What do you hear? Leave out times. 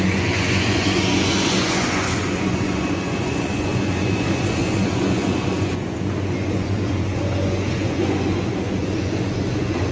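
Supermarket ambience.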